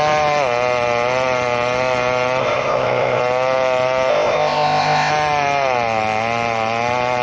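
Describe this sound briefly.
Stihl chainsaw at high revs ripping a sengon log lengthwise. The engine pitch dips and recovers again and again as the chain loads and clears in the cut.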